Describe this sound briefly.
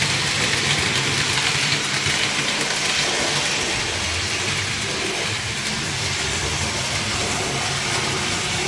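N gauge model tank locomotive running on its track: a steady motor hum with the rattle of wheels on the rails.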